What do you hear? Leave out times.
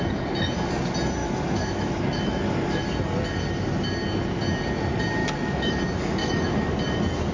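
EMD F7A diesel locomotive's 16-cylinder two-stroke engine running steadily as the locomotive turns on a turntable.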